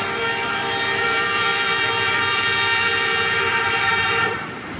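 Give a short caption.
Two ZCU-30 diesel locomotive horns exchanging a greeting.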